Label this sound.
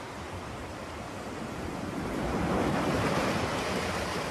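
ambient noise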